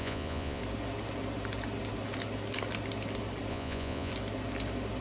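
Light, scattered clicks and faint rustling from handling small plastic zip bags of diamond painting drills, with one sharper click about halfway through, over a steady low hum.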